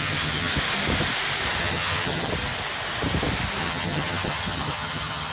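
Car driving on a rain-soaked, flooded road, heard from inside: a steady hiss of tyres and water spray, with irregular low thumps underneath.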